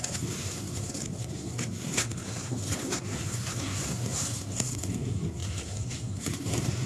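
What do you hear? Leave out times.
Hands crushing and crumbling dry lumps of sand-cement mix: a dense, continuous crunch of many small crackles as the lumps break apart and grit falls.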